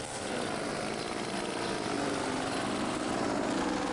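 Loud, steady noise of a small engine running.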